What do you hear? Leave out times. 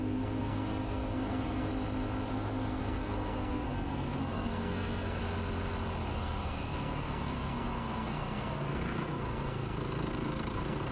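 Four-stroke dirt bike engine running as the bike is ridden along a gravel road, with wind and tyre noise.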